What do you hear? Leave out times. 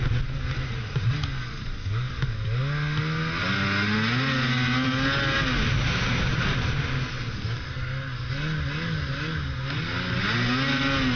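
Lynx Rave RE 850 E-TEC snowmobile's two-stroke twin engine under way, revving up and falling back several times as the throttle is opened and eased, over a steady rush of track and wind noise.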